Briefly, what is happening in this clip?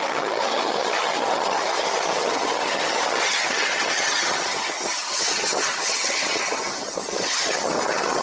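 Light twin-engine propeller plane taxiing on one engine, its other propeller stopped to save fuel: steady engine and propeller noise with wind rushing over the microphone.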